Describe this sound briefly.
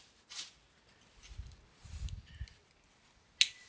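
Victorinox Huntsman Swiss Army knife being handled as its tools are opened.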